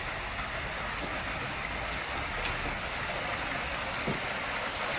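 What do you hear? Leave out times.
Small garden rock waterfall: water spilling over stacked stones into a pond, a steady splashing trickle.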